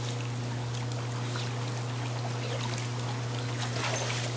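Water lapping and splashing as a dog swims across a backyard pool, over the steady low hum of the pool's filter pump. The sound cuts off abruptly near the end.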